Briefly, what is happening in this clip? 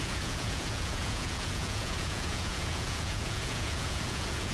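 Waterfall: a steady, unbroken rush of falling water, heaviest in a deep low rumble.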